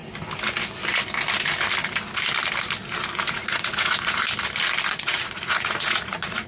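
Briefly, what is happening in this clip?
Plastic zip-top freezer bags crinkling and rustling as hands handle them and press the zipper seals shut, with many small crackles and clicks.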